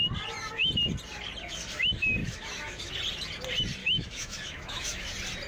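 A small parrot giving five short, sharp calls, each sweeping quickly up and then holding its pitch: two in the first second, one about two seconds in, and a quick pair near four seconds.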